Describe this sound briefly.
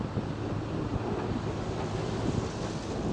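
Motorcycle riding in town traffic: engine running under wind noise on the microphone, the engine note stepping up and down a few times as it speeds up and slows.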